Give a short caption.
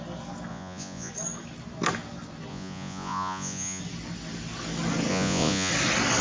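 Outdoor traffic ambience: a steady low engine hum.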